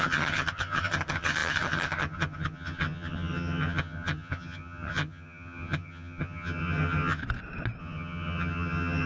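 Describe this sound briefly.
Wind buffeting a GoPro hung from a flying kite, with the kite's fabric flapping and knocking against the loosely fastened camera in many sharp clicks.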